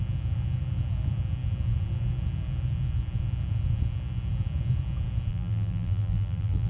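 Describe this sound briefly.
Steady low rumble picked up by an outdoor wildlife webcam's microphone.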